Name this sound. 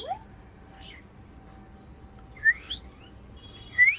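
bird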